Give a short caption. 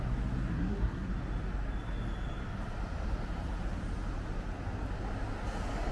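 Town-street traffic: cars driving past with engine hum and tyre noise.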